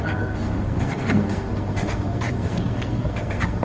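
Marker pen writing numbers on white card: a faint run of short, quick pen strokes.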